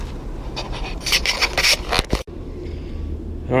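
Footsteps crunching on a gravel lot, a quick run of irregular steps in the middle that stops abruptly, over a steady low background rumble.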